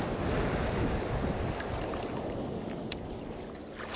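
Breaking surf wave surging and splashing around a wader standing in the water: a loud rush of churning water that slowly fades, with wind buffeting the microphone.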